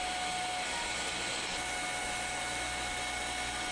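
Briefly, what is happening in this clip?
TIG welding arc on stainless steel at about 73 amps, a steady hiss with a faint high whine, as a weave bead is run.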